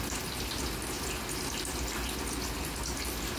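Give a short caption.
Steady light rain falling on a grass lawn, with many small scattered drip ticks.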